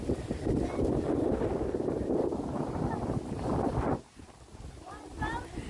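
Wind buffeting a phone's microphone, a rough, gusty rumble that cuts off suddenly about three and a half seconds in.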